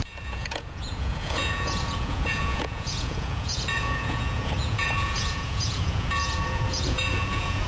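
Steam locomotive V-820 approaching along the line, heard as a steady low rumble. A short, clear ringing tone repeats about once a second over it.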